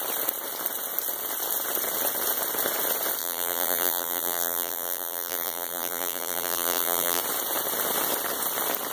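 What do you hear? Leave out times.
Heavy rain falling on garden plants, soil, pooled water and concrete, a steady dense hiss of drops that does not let up.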